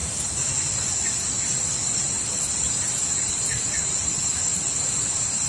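Steady high-pitched drone of insects, crickets or cicadas, running without a break, with a few faint short chirps over it.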